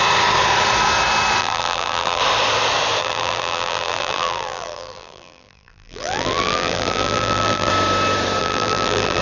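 Shark WandVac cordless vacuum running with its motorised floor nozzle's brushroll spinning: a steady high whine over motor noise. It winds down about four and a half seconds in, spins back up a second later, and winds down again near the end as the cleaner switches itself off on a flat battery.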